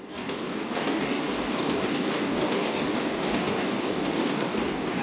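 Subway train running past: a steady rumble with rapid, irregular wheel clatter, fading in over the first second.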